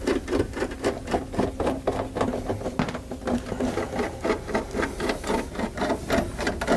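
Torx 15 screwdriver backing out the screws that hold a dishwasher's outer door panel: a faint, quick run of light clicks, about four a second.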